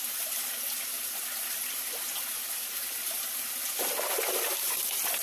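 Small stream trickling quietly, then from about four seconds in, loud splashing at the surface as a hooked freshwater eel thrashes on a handline.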